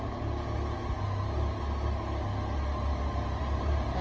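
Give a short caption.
Yamaha MT-09 Tracer's three-cylinder engine being started.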